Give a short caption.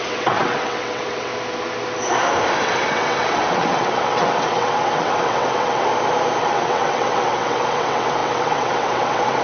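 Shizuoka B-15V CNC vertical machining center running, with its 24-tool chain-type automatic tool changer magazine indexing: a continuous mechanical whir and rubbing.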